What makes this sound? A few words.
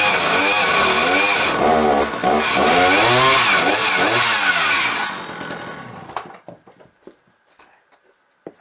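chainsaw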